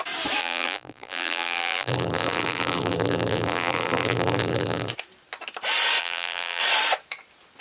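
Cordless drill driving screws into plywood in several short spurts, then a drill press running with a steady low motor hum as its bit bores a pilot hole into the edge of a plywood strip, followed by more bursts of drilling noise.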